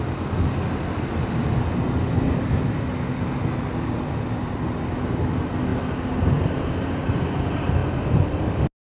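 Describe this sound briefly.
Motorcycle engine running at low speed in slow city traffic.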